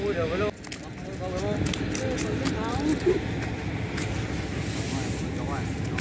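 Wind buffeting the microphone as a steady low rumble, with faint voices in the background and a few light taps and rustles.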